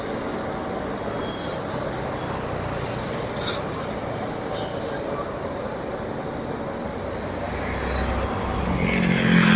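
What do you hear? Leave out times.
Commuter Line Bandung Raya train passing close by.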